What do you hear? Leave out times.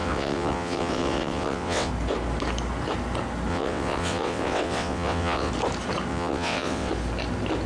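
Close-miked chewing and biting of a McDonald's Big Mac.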